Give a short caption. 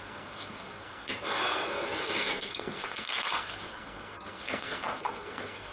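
Sheets of printed paper rustling and sliding over a cutting mat, and a snap-off utility knife slicing through the paper, heard as a series of short, irregular scrapes.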